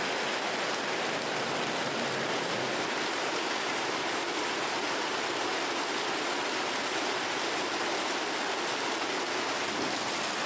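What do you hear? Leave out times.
Steady heavy rain falling.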